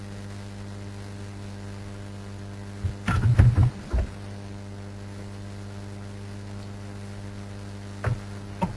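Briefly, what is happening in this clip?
Steady electrical mains hum on an open microphone line.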